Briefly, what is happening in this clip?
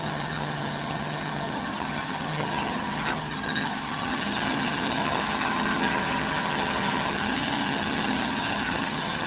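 Mobile crane's diesel engine running under load as it holds a Westland Wessex helicopter fuselage on its hook.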